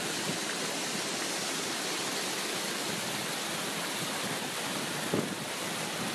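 Waterfall cascading between boulders into a pool, a steady loud rush of water heard close up.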